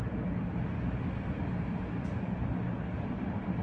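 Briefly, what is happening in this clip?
Steady low hum inside a Tatra T3R.PLF tram standing still at a stop, with no wheel or rail noise, and a few faint ticks.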